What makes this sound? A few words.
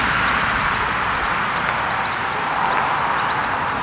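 outdoor ambience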